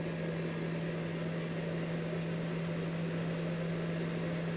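Variable-speed hair dryer running steadily, a constant motor hum under the rush of air it blows through a small air tunnel.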